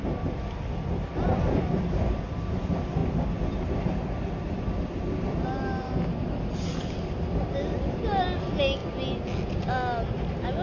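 Steady low rumble of a commuter train running at speed, heard from inside the passenger car.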